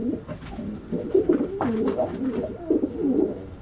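Domestic pigeons cooing: low, wavering coos from several birds overlapping one another, with a couple of light knocks.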